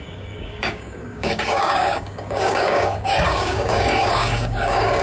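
A metal spoon scraping and stirring against the bottom and sides of a metal pan of milk that has split into paneer curds and whey, in repeated rasping strokes. Two light clicks of the spoon on the pan come in the first second and a half, before the scraping starts.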